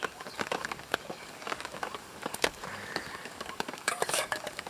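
Irregular sharp crackles and pops from cooking over a wood fire.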